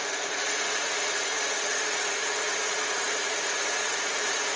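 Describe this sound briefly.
Electric motor of a knife-sharpening machine running at a steady speed while a blade's curved edge is buffed and stropped to take off a remaining burr; the motor starts to wind down.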